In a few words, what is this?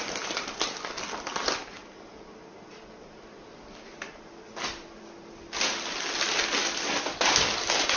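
plastic packaging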